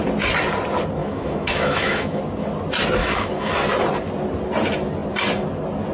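A spatula scraping and stirring thick jackfruit pulp in a metal pan as it is cooked down, in repeated strokes about once a second; the sharpest scrape comes near the end.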